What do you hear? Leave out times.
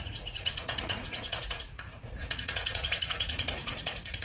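Coloring marker's nib scratching on cardstock in short, quick strokes while a small stamped present is coloured in, coming in several spells with brief pauses between them.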